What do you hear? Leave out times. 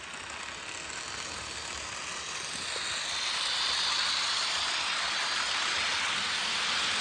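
Lima HO-scale NSWGR C38 model steam locomotive and its passenger coaches running on the layout track.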